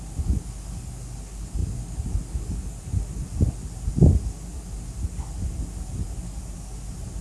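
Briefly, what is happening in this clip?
Pencil drawing on paper resting on a table, heard as irregular soft, low rubs and taps of the strokes and the hand moving on the sheet.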